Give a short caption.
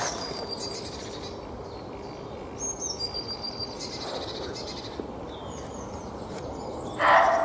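Muntjac deer barking.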